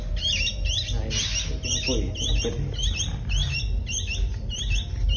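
Javan myna (jalak kerbau) nestlings, about 15 days old, chirping over and over, short high calls about two to three times a second.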